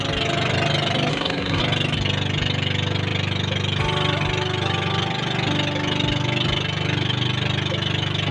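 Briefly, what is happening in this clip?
Motor of a Filipino outrigger boat (bangka) running steadily underway, a loud, even low drone.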